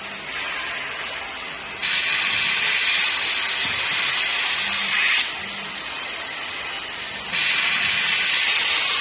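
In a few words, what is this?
screen printing machine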